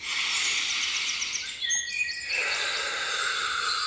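A rushing noise in two long stretches, the second one lower, with birds singing over it: a fast trill early on and a few short whistled notes about halfway through.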